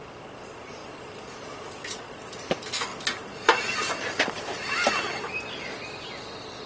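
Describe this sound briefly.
Scattered light clicks and ticks of a rusty bicycle chain and crank being worked while the chain is oiled with transmission fluid.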